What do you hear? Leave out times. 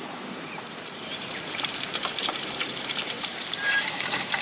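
Bakwan (cabbage fritters) frying in hot oil.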